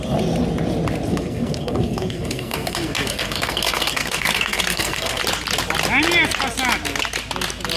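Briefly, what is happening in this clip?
Onlookers clapping, with voices talking.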